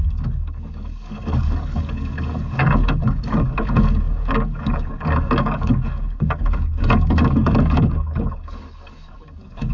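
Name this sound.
cast net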